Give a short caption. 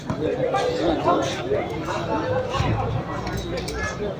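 Indistinct chatter of several people talking at once, with a few short sharp knocks among the voices.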